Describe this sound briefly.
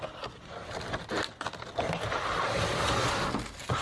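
Unboxing noise.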